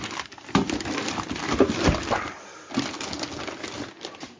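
Plastic bag wrapping around new stainless exhaust pipes crinkling and rustling as the pipes are handled in their cardboard box, in irregular rustles that thin out near the end.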